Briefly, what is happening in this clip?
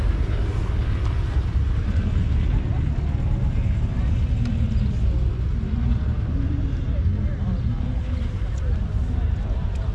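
Outdoor show-field ambience: a steady low rumble of wind on the microphone under distant, indistinct voices.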